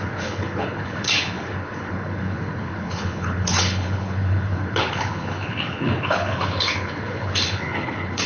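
Close-miked eating sounds of a person chewing chicken adobo wings and rice by hand: chewing with a series of sharp lip smacks every second or so, the loudest about one and three and a half seconds in.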